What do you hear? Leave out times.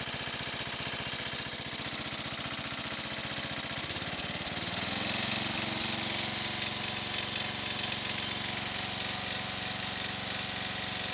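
Lawn-Boy riding tractor's 12 hp Briggs & Stratton engine running.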